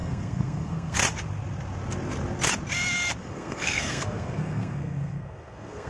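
A vehicle engine running with a steady low hum, over which metal parts give two sharp clicks as they are handled. A short high squeak follows, then a brief falling squeal.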